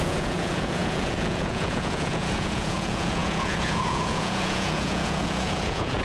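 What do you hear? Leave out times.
A racing engine running hard at speed, its pitch rising and falling repeatedly as the revs change through the lap, over a steady rush of noise.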